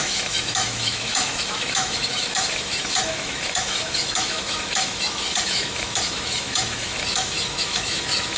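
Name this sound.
floppy disk drive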